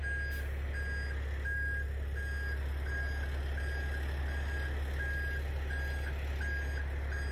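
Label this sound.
backup alarm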